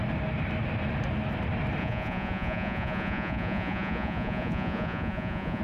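Jet airliner engines running with a steady whine over a dense rumble.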